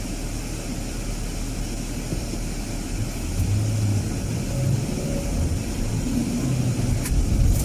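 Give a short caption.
A car driving.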